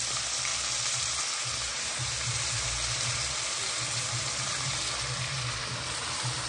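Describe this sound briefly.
Hot oil sizzling in a stainless steel pot as freshly washed amaranth leaves (cane herbs) are dropped onto frying onions, chillies and garlic.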